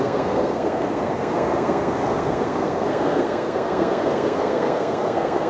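Sea surf breaking and washing over shoreline rocks: a steady rush of foaming water with no let-up.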